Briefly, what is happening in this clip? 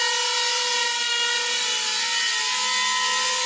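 Small coaxial copter's electric motors and coaxial rotors whining steadily at one pitch while it hovers.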